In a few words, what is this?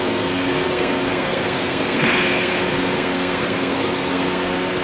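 machine whir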